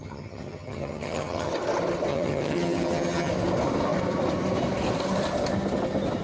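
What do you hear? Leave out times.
Ex-London Underground 1938 tube stock electric train (Island Line Class 483) passing close by.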